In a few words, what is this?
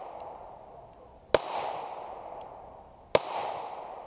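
pistol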